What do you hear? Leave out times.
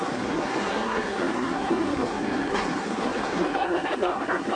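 A boat engine runs steadily under a constant rush of wind and water.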